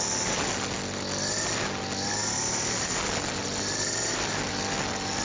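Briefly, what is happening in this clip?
A Wild Badger 52cc two-stroke trimmer engine running at high speed while cutting grass, its pitch sagging and climbing back again and again.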